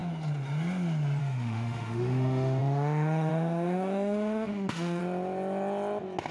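Renault Clio rally car's engine passing at race pace. The revs drop and pick up again about a second in and sit low through the hairpin, then climb in a long rising pull as the car accelerates away. Two sharp cracks come near the end.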